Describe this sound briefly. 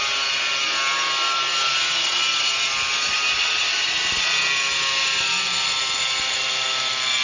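Angle grinder with a cutting disc running and cutting through a thin white board.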